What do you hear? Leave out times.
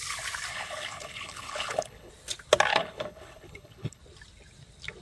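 Rice being washed in an aluminium pot.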